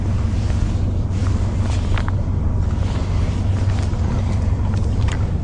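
Boat's outboard motor running steadily, a constant low hum, with wind on the microphone and a few light clicks.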